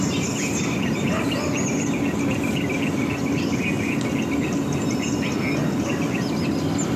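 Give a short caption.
Outdoor ambience: many small bird chirps and insect calls over a steady low hum.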